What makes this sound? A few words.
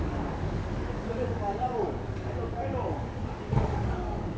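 elevated train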